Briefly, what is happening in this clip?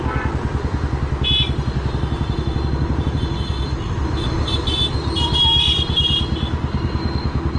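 Royal Enfield Classic 350's single-cylinder engine running steadily as the motorcycle is ridden, its firing pulses coming fast and even.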